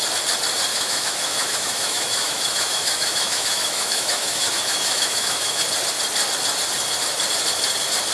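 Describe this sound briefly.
Milk bottle plant's bottle-filling line running.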